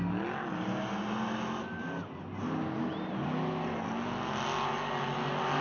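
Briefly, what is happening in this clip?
Monster truck engines, supercharged V8s, running with a steady drone.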